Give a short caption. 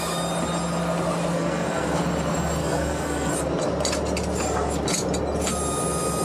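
Steady drone of a fishing boat's engine and deck machinery.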